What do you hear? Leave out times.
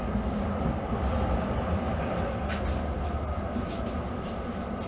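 Oslo tram running along street track, heard from inside the front of the car: a steady rumble of motors and wheels on rail, with a few sharp clicks and knocks.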